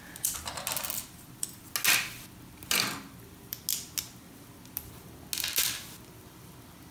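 Plastic LEGO bricks clicking and clacking as they are handled and pressed together, several separate sharp clicks, the loudest about a third of the way in.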